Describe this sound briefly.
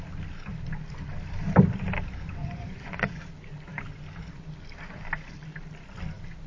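Water splashing and slapping against a canoe hull right at the waterline, over a steady low rumble of wind on the microphone. A few sharp slaps stand out.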